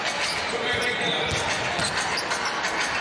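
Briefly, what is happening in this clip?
A basketball being dribbled on the hardwood court, short knocks under a steady murmur of arena crowd noise.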